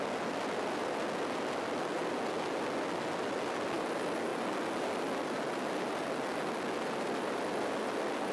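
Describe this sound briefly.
Steady noise of an aircraft in flight heard at its open jump door: engine drone mixed with the rush of the airstream, with no separate knocks or voices standing out.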